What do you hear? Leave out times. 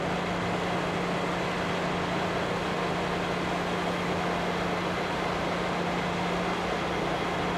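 Idling diesel locomotives in a rail yard: a steady mechanical rumble with a constant low hum.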